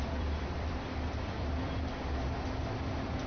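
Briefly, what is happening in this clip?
Scania OmniLink city bus running at highway speed, heard from the driver's seat: a steady low drone of drivetrain and road rumble.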